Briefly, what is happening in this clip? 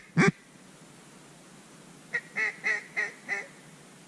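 Mallard-style quacking from a hunter's duck call: a loud, close string of five quacks.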